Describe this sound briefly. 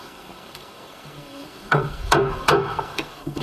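Hand tool striking hard wood on a log-cabin door, sharp knocks in quick bursts of three or four.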